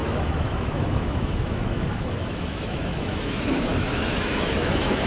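City street traffic: motor vehicles passing with a steady low rumble, and more hiss from about halfway through.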